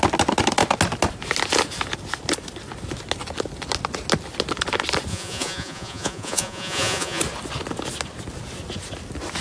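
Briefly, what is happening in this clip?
A foil freeze-dried meal pouch being torn open and crinkled by hand.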